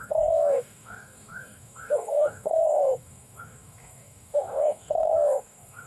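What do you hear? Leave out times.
Dove cooing.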